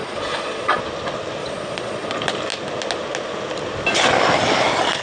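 Sugar syrup simmering in an aluminium karai over a wood fire: a faint hiss with scattered sharp ticks, the hiss growing louder about three and a half seconds in.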